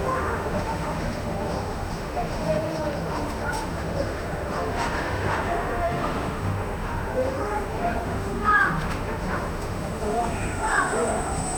Soundscapes > Urban
003A 091112 0826 SP Resort swimming pool before dinner
Resort swimming-pool atmosphere before dinner. This recording has been made in a resort located in benalmadena Costa (Andalusia, Spain), at the end of a hot and sunny holiday afternoon. One can hear voices of adults and children enjoying their vacation, as well as sounds from the swimming-pool (water, splash) and from the terrace of the small restaurant located just near the pool. Some birds (sparrows, seagulls) can be heard in the background. Recorded in June 2025 with a Yamaha pocketrak c24. Fade in/out applied in Audacity. Please note that this audio file has been kindly recorded by Dominique LUCE, who is a photographer.